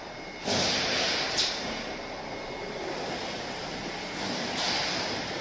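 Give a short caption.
Corrugated-sheet roll forming machine running, its rows of forming rollers pressing a metal sheet into waves.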